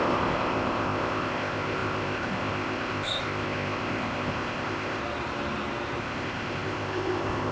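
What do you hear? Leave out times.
Kone EcoDisc machine-room-less traction elevator car travelling down, a steady hum inside the cab.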